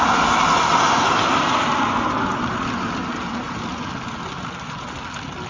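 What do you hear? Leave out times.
Car driving past on a wet road.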